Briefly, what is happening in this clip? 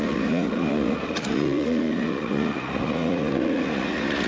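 Dirt bike engine revving hard, its pitch climbing and dropping again and again as the throttle opens and closes, with a few brief dips where it backs off. A few short knocks and clatters break through.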